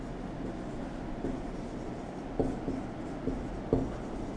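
Marker pen writing on a whiteboard: soft strokes of the pen tip, with a few light ticks in the second half.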